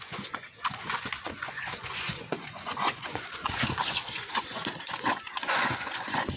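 Two calves suckling at a goat's udder: wet sucking and smacking sounds in quick irregular clicks, with a louder rush of noise near the end.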